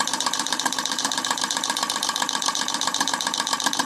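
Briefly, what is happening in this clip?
A model rocking armature electric engine running steadily: its electromagnet coil pulls the rocking armature and beam on each stroke, giving a fast, even mechanical clatter like a small steam engine.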